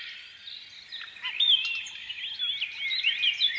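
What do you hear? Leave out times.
A chorus of many small birds chirping over one another in quick, overlapping calls.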